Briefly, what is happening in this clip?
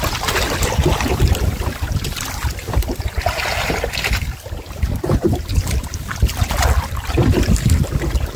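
Water sloshing against a small outrigger boat, with a handful of sharp knocks on the hull spread through it.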